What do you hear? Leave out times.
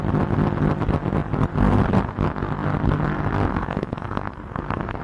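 Tumbler screening machine running with corn starch moving across its screen deck: a steady low motor hum under a dense, gritty rustle.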